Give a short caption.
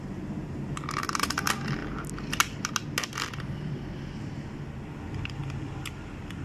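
Sharp plastic clicks and knocks of an electric blender's jar being handled and fitted onto its base, the motor not running.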